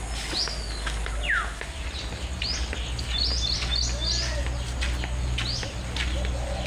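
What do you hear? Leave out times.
Songbirds chirping, many short, sharp high calls, some in quick runs of three or four, over a steady low rumble.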